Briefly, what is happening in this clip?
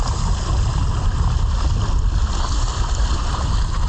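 Wind buffeting the microphone and water rushing past the hull of a sailboat underway: a steady low rumble with a hiss over it.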